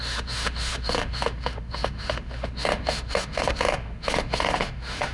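Cordless drill driving wood screws into a board, run in a quick string of short trigger bursts, roughly three or four a second, each with a brief motor whine.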